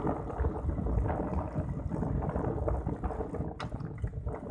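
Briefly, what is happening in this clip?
Wind buffeting the microphone of a hand-held phone during a ride.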